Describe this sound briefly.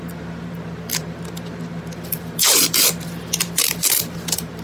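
Black gaffer's tape being handled.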